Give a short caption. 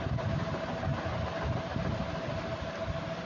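Steady hum of a running electric fan, a constant mid-pitched tone over an even hiss, with irregular soft low bumps from bananas being peeled and eaten close to the microphone.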